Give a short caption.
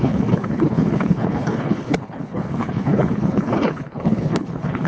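Strong gusty wind buffeting the microphone: a loud, unsteady low rumble.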